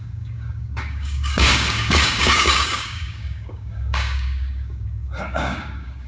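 A 135-lb barbell with bumper plates dropped from the front rack onto a rubber gym floor: one loud hit about one and a half seconds in, a second hit about half a second later as it bounces, and the plates rattling briefly as it settles.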